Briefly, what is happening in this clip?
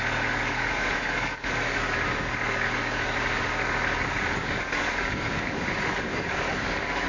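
Small tractor's engine running steadily while it pulls on a climbing rope used as a tow line.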